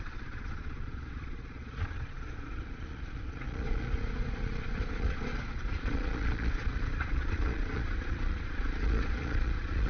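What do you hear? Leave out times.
Off-road motorcycle engine running under changing throttle while riding a rough, rutted track, over a steady low rumble.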